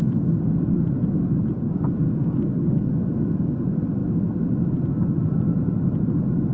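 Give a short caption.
Steady cabin rumble of a Boeing 737-300 airliner on its descent to land, a low, even roar of engines and airflow heard from a window seat inside the cabin.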